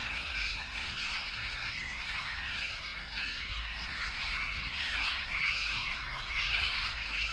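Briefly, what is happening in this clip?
Dense, continuous chorus of many calling animals: a steady chatter of overlapping calls, with a low rumble underneath.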